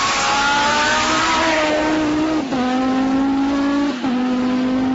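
Turbocharged Audi Quattro race car accelerating hard at full throttle, very loud. The engine note climbs in each gear and drops with an upshift about two and a half seconds in, again about a second and a half later, and once more near the end as it pulls away and fades.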